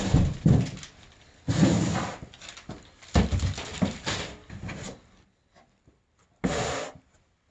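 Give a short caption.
Handling noises as a plastic pulk sled and its metal tube tow-bar frame are lifted out of the packing: irregular rubbing, scraping and knocking.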